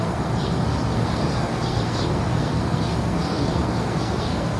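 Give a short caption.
Small birds chirping in short, high notes over a steady outdoor hum.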